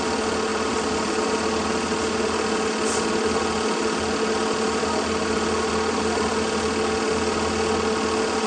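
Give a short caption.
A machine running with a steady hum and whir, unchanging in pitch and level throughout.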